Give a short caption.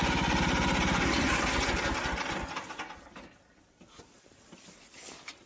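MTZ walk-behind tractor's single-cylinder engine running steadily.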